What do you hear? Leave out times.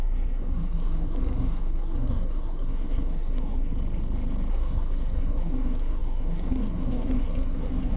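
Steady engine and road rumble inside a moving Volvo B5LH hybrid double-decker bus whose turbo has a leak.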